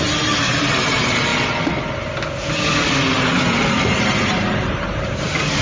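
Biscuit-forming machine with rotating moulding rollers running, a steady mechanical whir and hiss that swells and fades about every three seconds. A couple of faint clicks come through about one and a half and three and a half seconds in.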